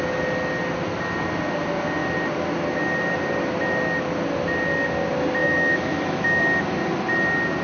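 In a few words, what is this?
backup beeper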